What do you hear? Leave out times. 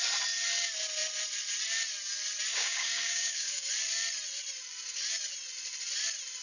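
Electric angle grinder grinding a steel train-rail anvil, its motor whine wavering up and down in pitch as the disc bears on and eases off the steel. A few sharp clicks stand out along the way.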